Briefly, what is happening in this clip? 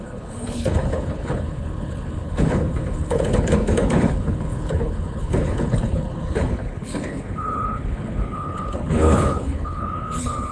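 Front-loader garbage truck's diesel engine idling.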